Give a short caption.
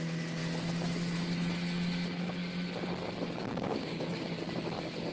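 Outboard motor running steadily at speed under load, towing a rider on a rope, with a steady engine drone.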